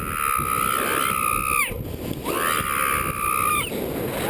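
A woman screaming three times in long, high, held screams, each rising at the start and dropping off at the end. Loud wind rushes across the microphone as the thrill ride swings her through the air.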